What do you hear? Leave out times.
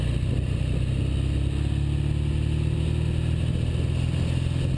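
1959 Norton Dominator 600's parallel-twin engine running on the road, freshly overhauled.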